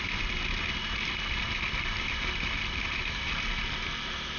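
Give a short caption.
Motorcycle riding at steady road speed, heard from the rider's seat of a Suzuki V-Strom: the bike's engine and heavy wind rumble on the action-camera microphone.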